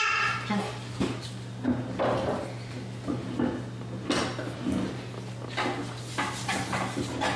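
Small hand-cranked tabletop etching press being turned, the steel rollers and crank giving a series of irregular short clicks and knocks as the felt blanket and plate pass through, over a steady low hum.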